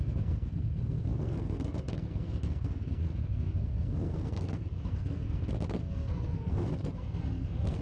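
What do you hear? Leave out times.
Rapid barrage of fireworks shells fired from racks of mortar tubes: a loud, continuous rumble packed with many sharp bangs.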